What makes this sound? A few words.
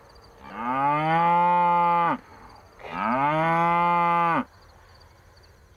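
cow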